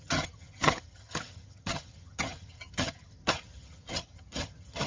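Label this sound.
cutting tool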